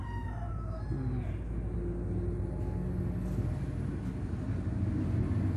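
Low, steady engine hum, like a motor vehicle running nearby, growing slightly louder toward the end.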